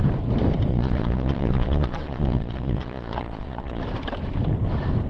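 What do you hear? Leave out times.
Wind rushing over the microphone of a camera riding on a mountain bike moving fast down dirt singletrack, with the clatter and rattle of the bike over the rough trail.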